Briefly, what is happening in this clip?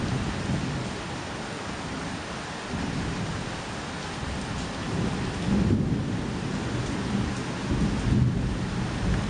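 Rainstorm: a steady hiss of heavy rain.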